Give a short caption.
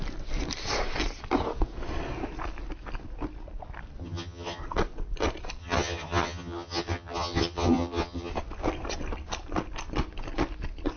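Biting and chewing of braised meat torn from a fan bone (shoulder blade), a steady run of short sharp mouth clicks and wet chewing with crunchy bites.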